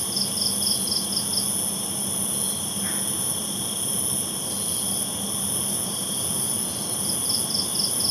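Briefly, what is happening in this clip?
Night insect chorus with crickets: a steady, high-pitched trill.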